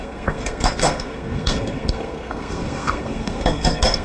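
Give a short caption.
Metal measuring spoons and utensils clinking and tapping while dry ingredients are measured out.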